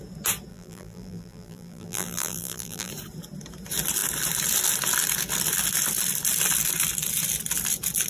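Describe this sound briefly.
Clear plastic shrink-wrap on a phone box being slit and torn off: a series of sharp crackling snaps.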